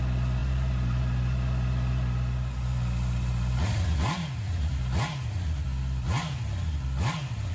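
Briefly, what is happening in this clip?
Honda CBR650R's inline-four engine starts and settles into a steady idle.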